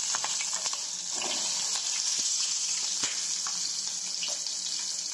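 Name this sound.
frying onions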